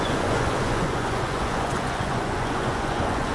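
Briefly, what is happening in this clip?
Steady rush of a flowing river.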